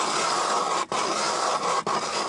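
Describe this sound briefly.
Ice auger boring a hole through lake ice, its blades grinding and scraping steadily.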